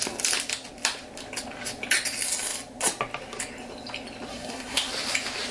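Irregular sharp clicks and clatter of king crab shells and utensils against a platter while a curry seafood boil is eaten by hand.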